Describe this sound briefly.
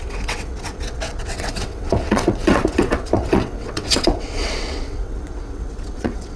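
Filleting a blackfin tuna with a knife on a plastic cutting board: scattered clicks, taps and scrapes as the blade and fish are worked.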